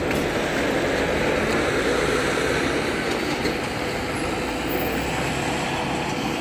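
Steady outdoor background noise, a rushing hiss over a low rumble, with a brief dropout near the end.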